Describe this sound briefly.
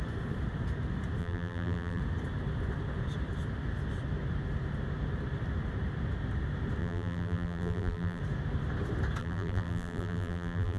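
Cabin noise of an ICE high-speed train running at speed: a steady low rumble and rush.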